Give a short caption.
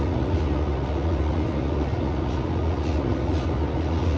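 Steady low hum in a small room, with faint, scattered scratching strokes of a razor cutting through lathered stubble.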